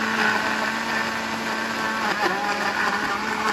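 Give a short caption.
Countertop blender running steadily at full speed, blending mature coconut flesh with coconut water and almond milk into homemade coconut milk. The motor keeps one even pitch under the churning of the liquid.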